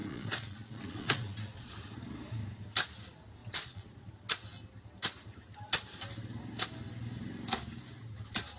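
A machete chopping through tall grass and weeds: about a dozen sharp cutting strokes, roughly one a second.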